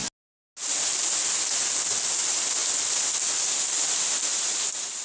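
Heavy storm rain pouring, a steady dense hiss, after a half-second dropout near the start.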